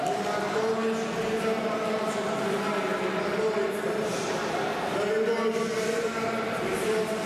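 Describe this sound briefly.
A man's voice over a public-address system in a large echoing hall, drawing out long held syllables.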